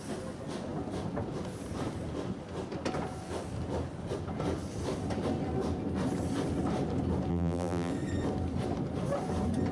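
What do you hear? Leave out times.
Steam-hauled train running, heard from a carriage window: a steady rumble of wheels on rail with clicking over the joints.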